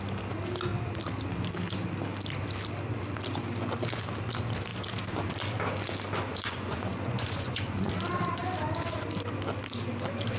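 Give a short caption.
A person eating rice and curry close to the microphone: wet chewing, lip smacks and mouth clicks come again and again. A steady low hum runs underneath.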